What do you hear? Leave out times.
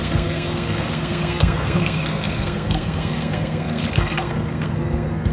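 Tender coconut water poured from a glass into a hot pan of sautéed chicken, splashing steadily into the pan.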